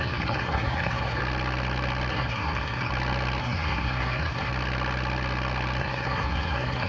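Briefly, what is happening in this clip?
Zetor 7011's 3.6-litre four-cylinder diesel engine running at a steady speed, heard from the driver's seat just behind the upright exhaust stack.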